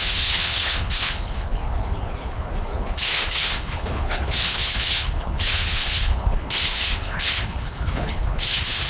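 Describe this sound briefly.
Gravity-feed air spray gun on a compressed-air hose, its trigger pulled over and over.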